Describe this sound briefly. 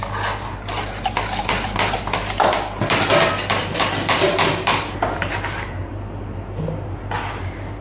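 Kitchen knife dicing apple and banana on a plastic cutting board.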